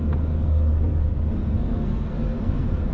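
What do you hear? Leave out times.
Track car's engine running at moderate, gently shifting revs with steady road noise, without hard revving or sharp acceleration.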